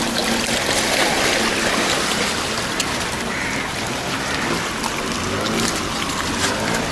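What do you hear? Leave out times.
Steady seaside ambience: small waves lapping and washing against the rocks along the seawall.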